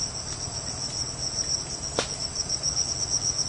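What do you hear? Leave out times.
Crickets and other insects trilling in a steady, high-pitched chorus.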